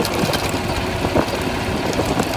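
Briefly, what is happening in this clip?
Golf cart driving along a gravel road.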